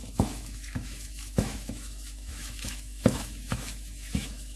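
Wooden spatula knocking and scraping on a nonstick pan as boiled mashed potato is stirred and pressed into fried onions and spices for the aloo paratha filling; a few irregular soft knocks, one every second or so.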